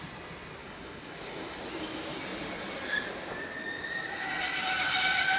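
SBB passenger coaches rolling past with their steel wheels squealing on the rails. Several steady high squeal tones set in about two and a half seconds in and get louder toward the end, over a rising rolling hiss.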